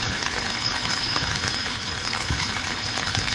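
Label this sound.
train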